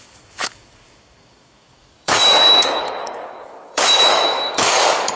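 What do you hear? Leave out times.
Three pistol shots.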